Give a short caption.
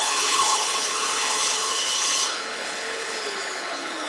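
Small benchtop table saw running and cutting through a piece of wood.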